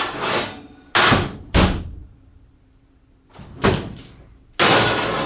Putting a metal sheet in the oven (and then pulling it out). Oven door opens and closes, then some buttons on the oven are pressed.